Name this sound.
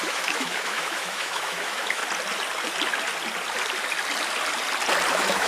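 river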